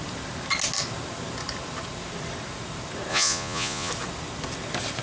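Small sharp clicks of LEGO plastic pieces being handled: a quick pair about half a second in, then a single louder tap a little past the middle as a transparent tile is set down on the table, with a few faint ticks after.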